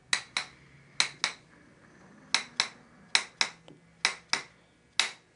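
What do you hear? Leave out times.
A small mallet tapping a handheld adjusting instrument pressed against a man's shoulder muscle, as percussive hammer therapy.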